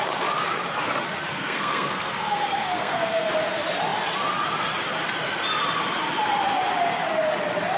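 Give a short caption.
A distant siren wailing.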